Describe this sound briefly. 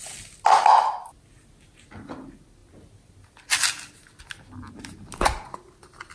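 Hands handling plastic slime tubs and lids and shaking toppings onto foam slime: scattered clicks, taps and short crunchy rustles at irregular intervals, a few of them much sharper and louder.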